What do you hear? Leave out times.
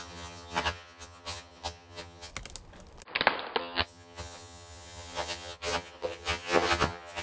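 Wood cracking and splintering: a long run of irregular sharp cracks, like a tree trunk splitting lengthwise (barber chair) as it is felled, broken by several abrupt cuts.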